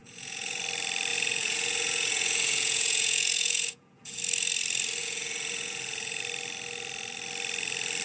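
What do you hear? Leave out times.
A gouge cutting the outside of a spinning California pepper wood dish on a lathe.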